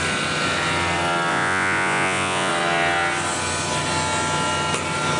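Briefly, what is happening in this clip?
Electric angle grinder with a sanding disc sanding a curved wooden chair-frame part: a steady motor whine over the hiss of abrasive rubbing on wood, held at an even level.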